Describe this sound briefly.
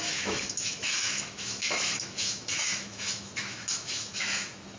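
Spatula stirring and scraping through a thick, wet mung bean and vermicelli mixture in a pan, in irregular strokes, mixing in sugar. A few strokes knock the pan, which rings briefly.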